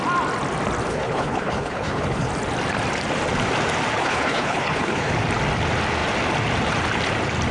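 A steady rushing noise with scattered knocks: wind and handling noise on the microphone of a camcorder carried on the move. It cuts off abruptly near the end.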